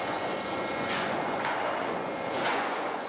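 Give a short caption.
Sawmill machinery running loudly and steadily.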